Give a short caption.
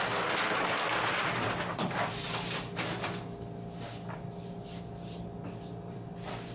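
A large sheet of paper rustling and crinkling loudly as it is spread and pressed flat over a tabletop.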